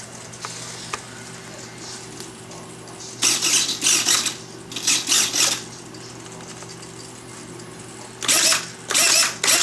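Small servo motors in a radio-controlled model helicopter whirring in short bursts as the camera turret is swung. There are two bursts a few seconds in and three quick ones near the end, over a steady low hum.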